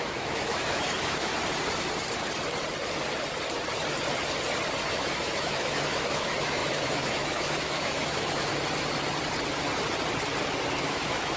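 Heavy rain pouring down and floodwater running over a street: a loud, steady hiss. A faint low hum runs through the middle.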